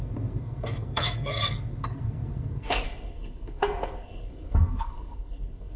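A few light clinks and sharp knocks at a glass mixing bowl of flour as an egg is cracked into it, the loudest a dull knock a little past two-thirds of the way through.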